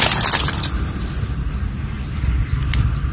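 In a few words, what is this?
fish splash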